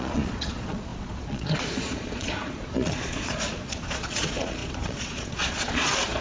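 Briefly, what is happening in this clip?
Close-miked eating and handling sounds: fingers tearing apart a crispy fried sushi roll, chewing, and scattered light clicks and taps of plastic food containers and an aluminium soda can.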